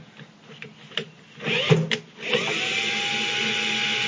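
Cordless drill/driver unscrewing a circuit board's mounting screw: a few light handling clicks, then about two and a half seconds in the motor spins up with a brief rising whine and runs at a steady pitch.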